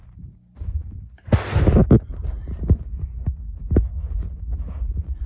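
Bedding rustling and a handheld phone's microphone being knocked about while a bed is made: irregular low thumps and knocks, with a louder burst of rustling about one and a half seconds in.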